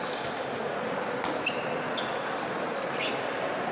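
Sharp clicks of table tennis balls striking tables and bats, echoing in a large sports hall, over a steady background of hall noise and distant voices. The loudest are two clicks close together about one and a half seconds in, with another just after three seconds.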